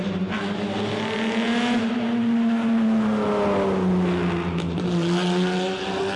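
1960 Ferrari 250 GT SWB's V12 engine running loud as the car drives past. Its note sags slowly in pitch, then climbs again about four and a half seconds in, with a single sharp crack at that point.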